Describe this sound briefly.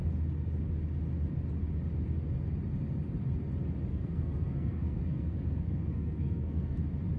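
Airbus A319 jet engines and airflow heard from inside the cabin during the climb after takeoff: a loud, steady low roar with a faint steady hum above it.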